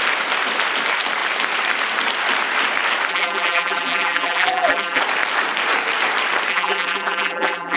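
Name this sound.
applause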